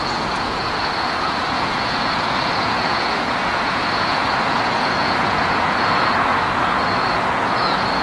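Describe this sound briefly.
Steady outdoor ambience of an even hiss-like background noise, with a thin high-pitched tone that keeps breaking off and coming back.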